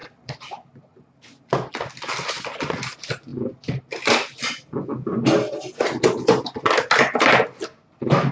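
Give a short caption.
Hands handling trading cards and their packaging on a glass counter: irregular rustling and light taps, in short bursts with brief pauses between them.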